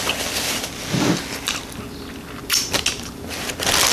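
Plastic takeout bag rustling and plastic food containers being handled, with several sharp clicks, the loudest nearly three seconds in.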